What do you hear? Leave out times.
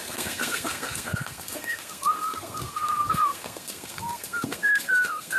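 Whistling.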